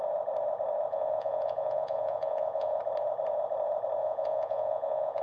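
Huina remote-control toy excavator's built-in sound module playing a simulated diesel engine idling through its small speaker: a steady, evenly pulsing tone. A few light clicks sound over it.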